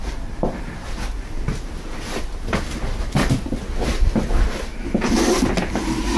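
Irregular knocks and clicks of kitchen fittings being handled during dismantling, with a short stretch of rattling and scraping about five seconds in.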